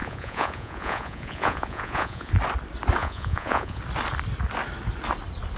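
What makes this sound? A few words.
footsteps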